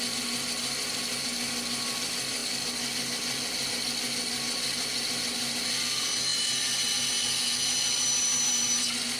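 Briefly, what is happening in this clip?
Power tool motor running steadily at one pitch while cutting metal.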